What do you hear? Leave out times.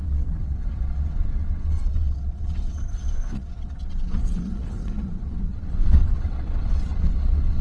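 Car driving, heard from inside the cabin: a steady low engine and road rumble, with the engine note rising and falling a few times.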